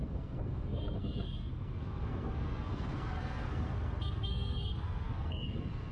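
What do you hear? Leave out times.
Motorcycle riding through street traffic.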